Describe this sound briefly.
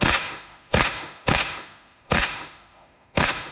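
Action Arms Model A Uzi, a semi-automatic 9x19 mm carbine, firing single shots.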